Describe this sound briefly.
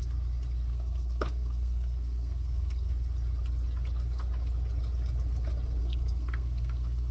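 Chicken wingettes frying in a pan of hot oil: a steady, even crackling sizzle.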